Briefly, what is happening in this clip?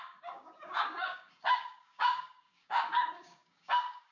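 Small Brussels Griffon dogs barking in play-fighting: sharp, high barks in quick runs.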